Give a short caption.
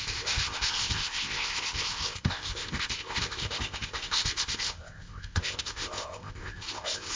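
300-grit sandpaper rubbed by hand over a sink's surface, a steady scratchy sanding noise with a few brief pauses between strokes; the sink is being roughened before painting.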